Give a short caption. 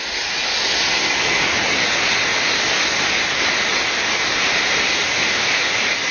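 Tokaido Shinkansen high-speed trains passing at speed.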